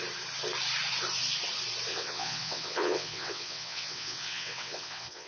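Spatula stirring and scraping thick singhara (water chestnut) masala in a steel kadai, the sabzi sizzling in the pan, with one louder scrape about two and a half seconds in. The stirring stops near the end.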